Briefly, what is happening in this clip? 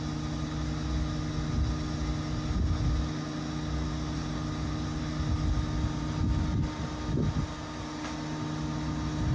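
Steady mechanical hum of several held tones, with a few low thumps.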